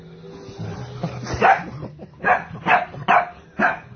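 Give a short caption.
Small dog barking in short, sharp barks, about eight of them at irregular intervals: protective barking at someone pretending to hurt a baby.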